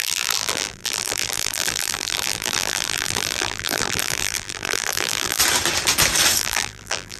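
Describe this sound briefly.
Plastic packaging crinkling and rustling in spurts as a small jewellery packet is opened and the necklace card is pulled out.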